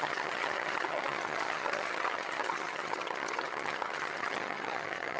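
A large group applauding, many hands clapping steadily.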